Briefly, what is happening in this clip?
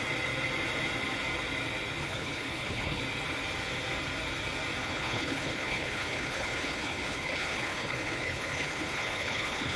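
Hose-fed gas torch burning with a steady hiss as its flame heats the soldered joints of a brass shower valve body and its copper pipes, to free the old valve.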